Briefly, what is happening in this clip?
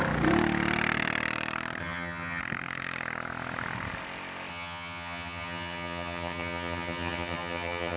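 Honda Rubicon 520 ATV's single-cylinder engine pulling through deep snow on Camso X4S rubber tracks, its pitch rising and falling with the throttle.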